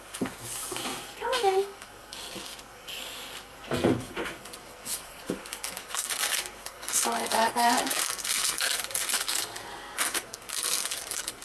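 Household sounds away from the microphone: a short faint voice about a second in, a single thump near the middle, another brief faint voice, then a run of clicks and rustles in the last few seconds.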